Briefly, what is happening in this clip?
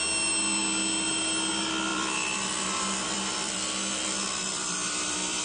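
Makita MLT100 table saw running and ripping pine boards: a steady motor whine over the rasp of the blade in the wood.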